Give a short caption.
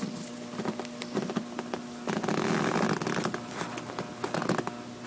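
A cat's fur and face rubbing against the phone's microphone, giving a few scratchy rustling bursts.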